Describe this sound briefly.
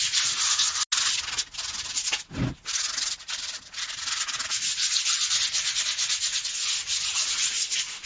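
Corded electric drill running with a small rotary abrasive bit against the edge of a wooden board.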